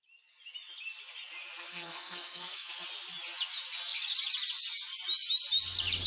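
Outdoor insects chirping, with some bird chirps, fading in about half a second in and growing louder.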